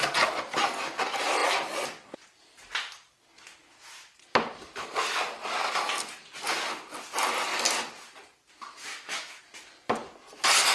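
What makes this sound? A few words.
hand plane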